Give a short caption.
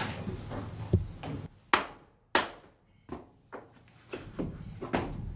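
Hammer knocking on OSB subfloor sheets over wooden loft joists.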